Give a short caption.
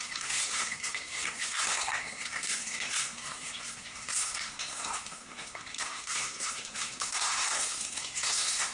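40-day-old Shih Tzu puppies eating dry kibble from stainless steel bowls: irregular clinks and scrapes of kibble and teeth against the metal, with chewing.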